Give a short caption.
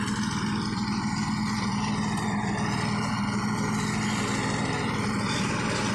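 Small engine of a walk-behind double-drum roller running steadily at an even speed as the roller compacts a loose gravel base.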